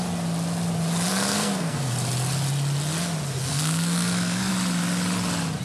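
Off-road rock bouncer buggy's engine revving hard under load as it climbs a muddy hill, its pitch rising and falling several times with the throttle.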